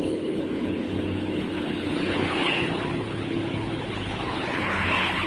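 Steady low engine drone with a faint hiss, swelling slightly twice.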